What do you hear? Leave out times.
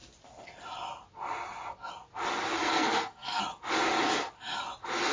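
A person blowing by mouth onto wet acrylic paint to push it outward across the panel (Dutch pour technique).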